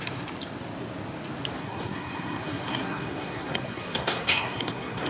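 Spoons and bowls clinking during a meal: scattered light clinks over a steady background din, with a quick cluster of louder clinks about four and a half seconds in.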